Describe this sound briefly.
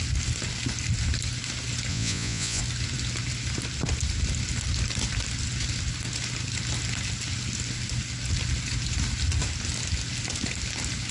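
Falling wet snow ticking and pattering on a wet stone boulder and the leaf litter around it: a fine, steady crackle of scattered light ticks, with a low rumble underneath.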